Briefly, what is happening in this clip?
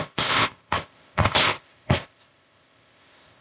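Keys typed on a laptop keyboard in short runs of clicks.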